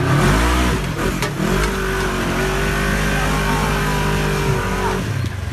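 Polaris RZR XP 1000 engine in a custom rock buggy revving under load as it climbs a rock ledge: it rises in surges, holds at high revs, then drops off about five seconds in.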